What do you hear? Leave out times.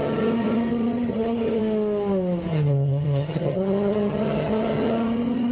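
Renault Clio Cup race car's four-cylinder engine heard from inside the cockpit at racing speed.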